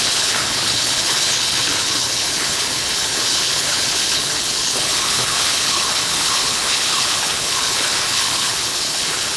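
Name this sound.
gravel raking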